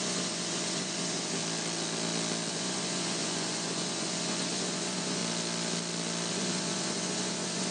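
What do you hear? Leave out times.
3D-printed four-cylinder inline compressed-air engine driving a 10x5 propeller at 70 psi: a faint hiss of air.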